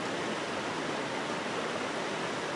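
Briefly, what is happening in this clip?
Mountain stream cascading over rocks into a pool.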